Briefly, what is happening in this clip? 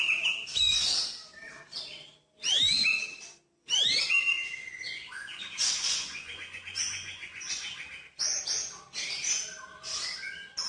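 White-rumped shama (murai batu) singing.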